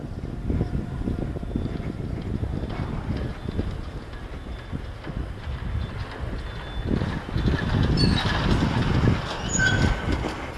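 Movement noise from a handheld phone carried along a city sidewalk: irregular low thumps and rumble from footsteps and handling. It grows louder about seven seconds in, with a few short high squeaks, then eases near the end.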